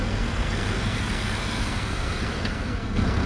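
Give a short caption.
Armoured military truck engine running steadily with a deep rumble and road noise.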